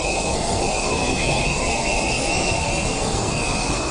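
Tropical forest ambience: a steady high insect trill that breaks off briefly now and then, over a soft even rush, with a few quick bird chirps about two seconds in. It begins to fade near the end.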